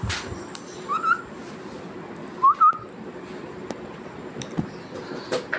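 Pet cockatiel giving two short whistles about a second and a half apart, each rising then wavering; the second is louder.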